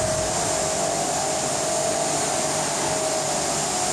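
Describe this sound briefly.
Mercedes-Benz E55 AMG Kompressor's supercharged V8 idling steadily through a muffler-delete, catless exhaust, a steady drone with a constant high whine above it. The sound echoes in an underground car park.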